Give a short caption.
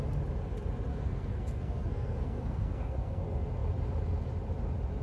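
Steady low road rumble inside a vehicle's cabin at highway speed: engine and tyre noise.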